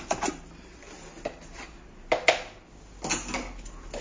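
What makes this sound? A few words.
plastic containers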